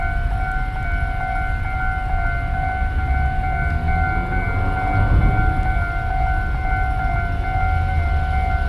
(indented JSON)
{
  "title": "Zhuangjing Rd., Neili, Zhongli City - Train traveling through",
  "date": "2013-09-16 12:38:00",
  "description": "Train traveling through, Sony PCM D50 + Soundman OKM II",
  "latitude": "24.97",
  "longitude": "121.25",
  "altitude": "120",
  "timezone": "Asia/Taipei"
}